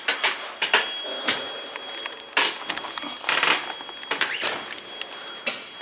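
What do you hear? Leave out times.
Irregular knocks and clatter at an elevator doorway as a manual wheelchair rolls across the door sill, over a faint steady high-pitched tone.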